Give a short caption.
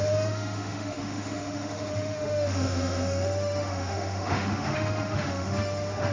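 Komatsu PC210 crawler excavator's diesel engine running steadily under load, with a constant high whine over the low engine hum.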